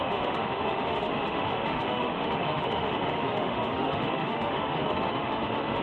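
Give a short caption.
Mineral-water bottling line running, its conveyors carrying plastic bottles: a loud, steady machine din with several high whining tones over it.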